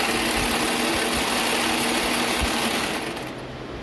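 Gladding electric maypole braider running fast under foot-pedal control, its bobbin carriers whirling round the deck as a loud, even mechanical noise. About three seconds in, the pedal is released and the braider runs down to a stop, leaving a quieter steady hum.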